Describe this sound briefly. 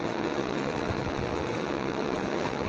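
Steady hum and hiss of continuous machine-like background noise, with one faint held tone, unchanging throughout.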